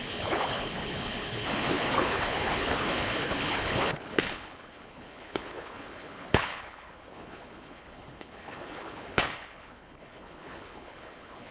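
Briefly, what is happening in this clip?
Fireworks going off.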